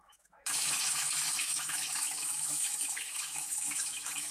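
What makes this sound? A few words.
water tap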